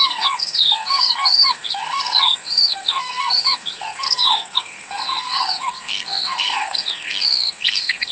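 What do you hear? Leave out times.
A dense chorus of bird calls: many short chirps and whistles.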